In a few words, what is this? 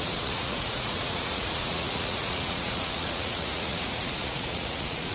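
water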